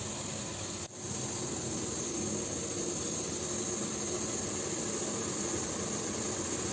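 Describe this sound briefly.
Steady hiss of an aluminium steamer pot steaming on a gas stove while a steamed sponge cake cooks.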